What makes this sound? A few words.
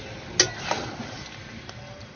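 spatula in wok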